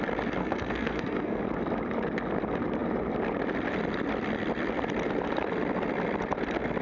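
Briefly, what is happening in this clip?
Steady rushing noise of a mountain bike descending a dirt singletrack, heard from a camera mounted on the bike: wind on the microphone mixed with tyre and frame rattle.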